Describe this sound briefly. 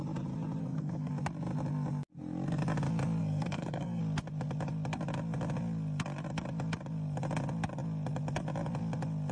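Honda Pridor motorcycle engine held at high revs against a homemade 'bee' rev limiter, its note bouncing as the limiter cuts in, with a rapid string of sharp pops and crackles from the exhaust as the flame kit fires.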